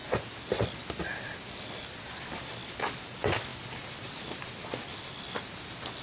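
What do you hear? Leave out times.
A steady high-pitched drone of insects, with about five sharp knocks of a basketball.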